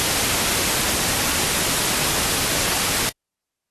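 Television static: a steady white-noise hiss that cuts off suddenly a little over three seconds in.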